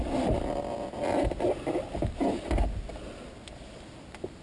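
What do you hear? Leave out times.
Needle-nose pliers scraping and clicking on a plastic instrument-panel bulb socket behind a pulled-out instrument cluster.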